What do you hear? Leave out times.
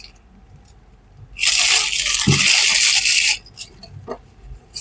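Clear plastic shrink wrap being peeled off a paperback book and crumpled in the hands.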